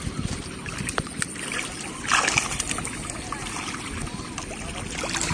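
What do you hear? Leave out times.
Hands sloshing and splashing in shallow muddy paddy water while groping by hand for fish in the mud.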